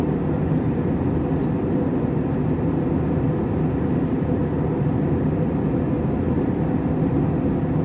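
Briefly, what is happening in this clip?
Steady cabin noise inside an Airbus A321-231 in flight: an unbroken low rumble of its IAE V2500 engines and rushing airflow, with a faint steady hum.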